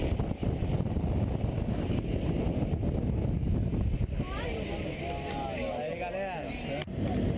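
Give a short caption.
Engine and propeller noise of a single-engine high-wing light aircraft, heard inside the cabin during the climb: a loud, steady drone with a low hum.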